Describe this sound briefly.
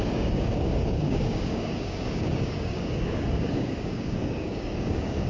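Honda CRF250 Rally single-cylinder motorcycle being ridden along a sandy track, its engine and tyres under heavy wind buffeting on the bike-mounted camera's microphone. The rushing rises and falls a little but never breaks.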